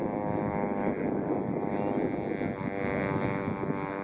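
Mintor twin-cylinder model engine and propeller of a radio-controlled Extra aerobatic plane in flight. The engine note wavers in pitch and settles to a steady tone about three and a half seconds in.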